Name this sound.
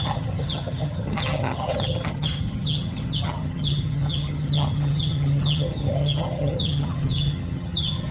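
chicken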